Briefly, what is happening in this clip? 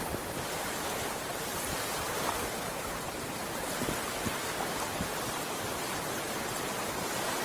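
Small ocean waves washing onto the beach.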